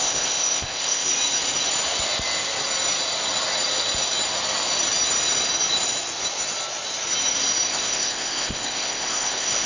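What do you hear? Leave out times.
Concrete grinder running on a concrete surface.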